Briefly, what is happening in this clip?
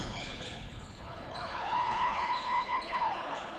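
Game sound of a basketball game in a gym: a basketball bouncing on the hardwood floor amid players and spectators calling out, echoing in the hall. The sound changes abruptly several times, as if from edits between plays.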